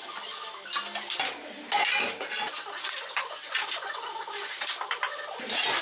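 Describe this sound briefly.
Steel parts and tools clanking and clinking against a cast-iron bench vise and metal workbench as a small drill-press vise and a steel bar are handled, in repeated bursts.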